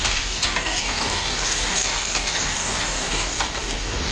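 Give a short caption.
Automatic broom head assembly machinery running: a steady hiss over a low hum, with frequent irregular clicks and clacks from the mechanism.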